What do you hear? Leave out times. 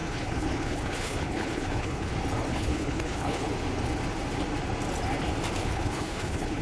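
Amtrak passenger train running, heard from inside the coach: a steady rumble of wheels on the rails and the car body, with no break.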